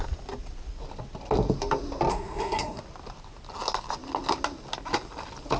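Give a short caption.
Stiff clear plastic blister packs being handled and pulled open, giving irregular sharp clicks and crackling.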